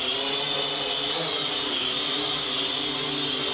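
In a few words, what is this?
drone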